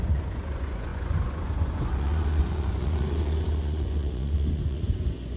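Steady low rumble of outdoor background noise, with no voice from the radio.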